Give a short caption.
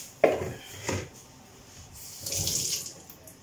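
Kitchen tap running briefly into a sink.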